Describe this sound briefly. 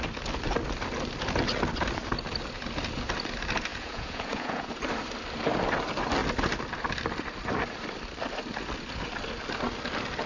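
Electric mountain bike riding down a rough, rocky dirt trail: tyres grinding over dirt and rock and the bike rattling with many quick knocks over the bumps, with steady wind rumble on the microphone.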